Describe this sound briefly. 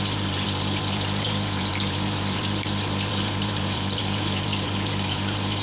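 Reef aquarium equipment running.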